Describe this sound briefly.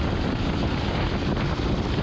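Rental racing kart engine heard from onboard, running hard and steadily at racing speed through a lap. A few short tyre squeals rise over it as the kart slides through corners.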